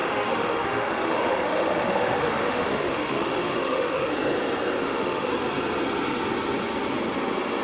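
Hose-fed gas torch burning with a steady hiss as its open flame is played over steel.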